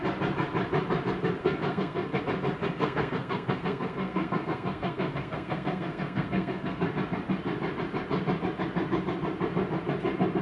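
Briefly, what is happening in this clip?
Level crossing warning alarm sounding, a rapid, even warble that keeps going at a steady level after the train has cleared the crossing.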